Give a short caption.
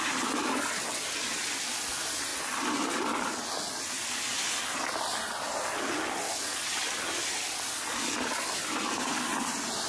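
Unshelled peanuts being stirred and scrubbed in a tub of muddy water: a steady rush of water with irregular sloshing as the shells rub against each other to loosen the soil.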